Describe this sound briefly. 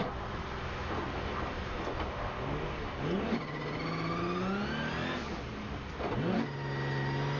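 The twin-turbo 3.8-litre VR38DETT V6 of a Nissan 200SX drift car, heard from inside the cabin while drifting.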